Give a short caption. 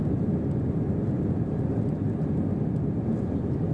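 Inside the cabin of an Airbus A320-232 during its initial climb after takeoff: the steady low roar of the IAE V2500 turbofans at climb power mixed with the rush of air over the fuselage, even and unbroken throughout.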